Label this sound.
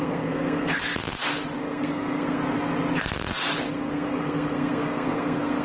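welder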